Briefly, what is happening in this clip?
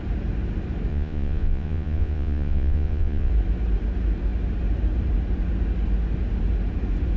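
Steady low rumble of tyres and engine inside the cabin of a car driving along a residential street.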